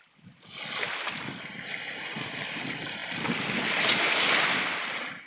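A small sea wave washing in over shoreline rocks: a rush of surf that starts about half a second in, swells, and then drains away shortly before the end.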